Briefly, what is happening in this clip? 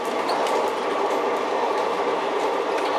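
'Tin Hare' rail motor running steadily along the line, a continuous drone of engine and wheels on rail with a few faint clicks from the track.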